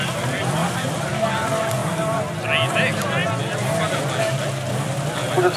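Car engines running at the start area of an autocross track, their low note wavering up and down, with people talking over them.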